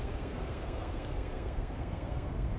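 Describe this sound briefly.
Ocean surf breaking along a rocky shore, a steady wash of noise, with onshore wind rumbling on the microphone.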